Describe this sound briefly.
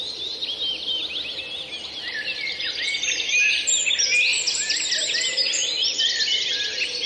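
A chorus of many songbirds singing at once, with overlapping chirps, whistles and quick trills layered densely.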